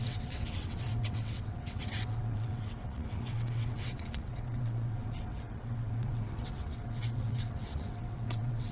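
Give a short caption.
Crochet hook working yarn: soft scratchy rustles and small irregular clicks as stitches are pulled through.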